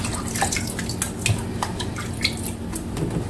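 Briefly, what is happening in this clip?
Water splashing and dripping as hands lift rinsed pieces of beef liver out of a bowl of water onto a glass plate, in scattered small splashes.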